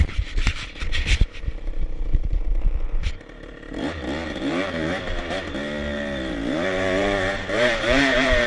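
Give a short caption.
Dirt bike engine revving up and down as it is ridden, its pitch rising and falling with each twist of the throttle.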